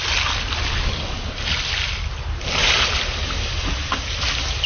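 Water poured from a bucket onto the embers of a cooking fire to put it out, hissing in several surges, over a steady low rumble of wind on the microphone.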